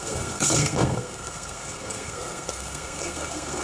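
A short clatter of a utensil against a china plate just over half a second in, with a smaller knock just after, while sauce is served over chicken tikki and fries. Otherwise quiet room tone.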